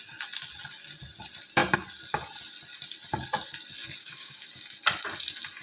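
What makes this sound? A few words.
frying food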